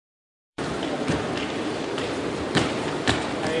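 Running footsteps of players hopping and stepping through hurdles on a hardwood gym floor: a few sharp thuds, irregularly spaced, over the murmur of voices in the room.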